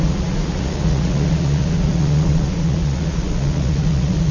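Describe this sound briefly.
Industrial plant machinery running steadily: a constant low hum with an even rushing noise over it.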